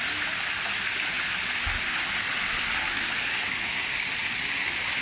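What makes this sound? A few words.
running water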